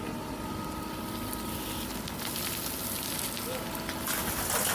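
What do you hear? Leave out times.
Mahindra SX90 backhoe loader's diesel engine running steadily as the machine works.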